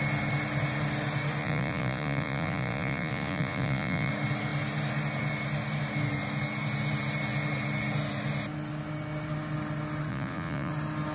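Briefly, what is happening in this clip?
New Holland self-propelled forage harvester running at working speed while picking up and chopping grass for silage: a loud, steady engine drone with a steady high-pitched whine from the chopping and blowing gear, with the accompanying tractors' engines.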